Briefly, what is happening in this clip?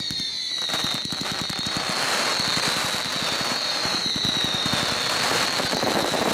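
Daytime consumer fireworks.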